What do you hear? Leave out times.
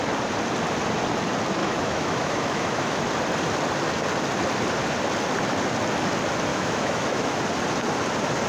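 Shallow, rocky mountain stream rushing over boulders and cobbles, a steady, unbroken rush of water.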